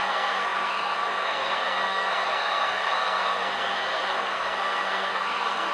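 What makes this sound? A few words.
hair dryer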